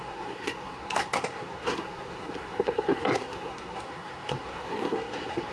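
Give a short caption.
Toy packaging being opened and handled: irregular clicks, knocks and scrapes of cardboard and plastic.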